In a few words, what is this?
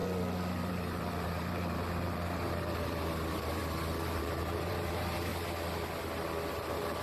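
airboat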